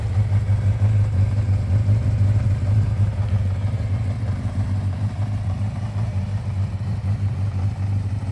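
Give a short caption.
Kawasaki GPz600R's liquid-cooled inline-four idling steadily through an aftermarket Yoshimura muffler.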